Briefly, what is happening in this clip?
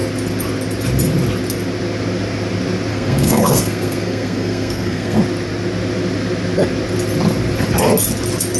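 Two dogs play-fighting on a bed: short growls and scuffling in irregular spurts.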